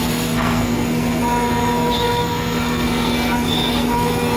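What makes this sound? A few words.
CNC router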